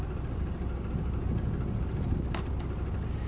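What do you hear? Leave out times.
A heavy engine running steadily with a low rumble.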